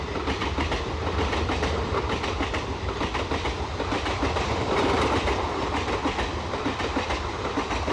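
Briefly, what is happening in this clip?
Indian Railways express train's passenger coaches passing at speed on the track beside the platform: a loud rumble with rapid wheel clatter over the rail joints.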